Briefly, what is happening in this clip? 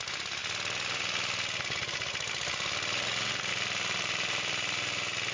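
Suffolk Iron Foundry 75G14 single-cylinder four-stroke side-valve petrol engine on a Suffolk Colt cylinder mower, running steadily with a fast, even exhaust beat through its replacement silencer.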